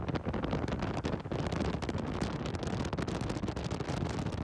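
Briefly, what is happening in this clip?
Wind and road noise rushing past a 1980 Pontiac Trans Am moving at speed on a banked oval, heard with the camera at the open side window.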